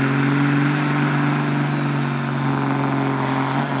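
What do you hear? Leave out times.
Altered stock semi truck's diesel engine running at full throttle under heavy load as it drags a pulling sled, with black smoke from the stacks. The engine note holds steady.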